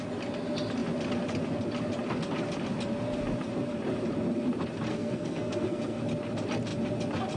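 Heritage train running along the track: a steady rumble and drone with a held mid-pitched tone, and irregular clicks and knocks from the wheels over the rails.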